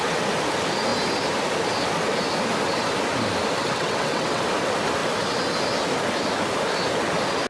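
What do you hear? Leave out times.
Mountain stream cascading over and between boulders.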